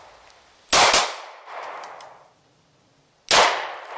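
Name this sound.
pistol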